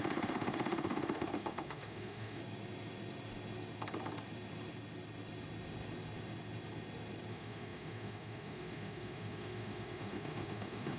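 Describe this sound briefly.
Metal lathe running, its electric motor humming under a high steady whine, while a carbide tool takes an intermittent facing cut across a metal workpiece.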